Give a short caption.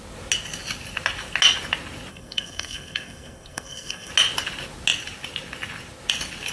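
Metal teaspoon clinking and scraping against a small glass bowl while mixing baking soda and flour.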